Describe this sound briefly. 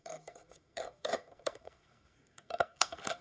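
Steel needle-nose pliers clinking and scraping against a metal binder ring mechanism as it is pried apart: a long run of irregular sharp clicks and knocks.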